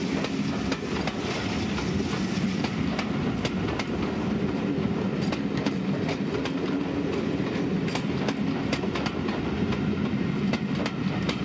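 Lord Nelson class 4-6-0 steam locomotive 850 pulling away with its train, passing close by as its coaches follow, wheels clicking over the rail joints in a steady loud rumble.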